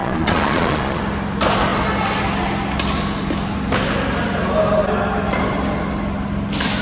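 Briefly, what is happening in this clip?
Badminton rally.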